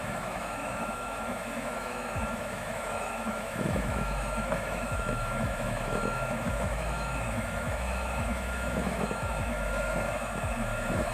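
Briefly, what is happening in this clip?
Electric hand mixer running steadily at low speed, its beaters whirring through cake batter with a constant motor whine.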